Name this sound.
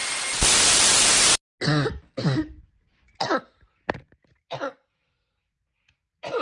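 cough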